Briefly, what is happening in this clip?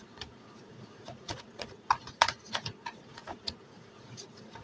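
A deck of tarot cards being shuffled by hand.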